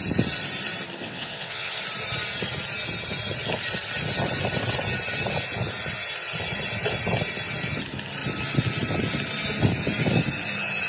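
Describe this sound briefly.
Continuous mechanical rattling and crackling over a steady hiss.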